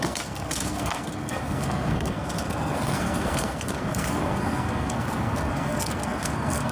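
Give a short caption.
Irregular sharp knocks and clacks of rattan sword and spear blows landing on a shield and armour during SCA armoured sparring.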